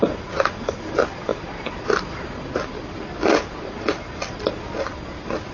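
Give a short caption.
Wet mouth sounds made right against a clip-on microphone.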